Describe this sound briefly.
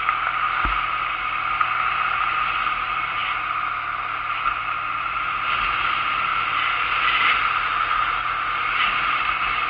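2008 Honda Nighthawk 250's parallel-twin engine running steadily at road speed, under wind and road noise on a bike-mounted camera's microphone.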